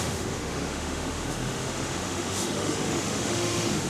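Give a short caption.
Interior of a moving bus: the engine running and road noise, steady throughout.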